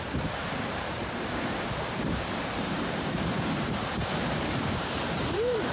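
Ocean surf breaking and washing over rocks, with wind buffeting the microphone. Near the end, a short tone rises and falls over the surf.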